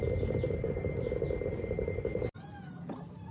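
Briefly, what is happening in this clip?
Water boiling hard in a small electric pot under a glass lid.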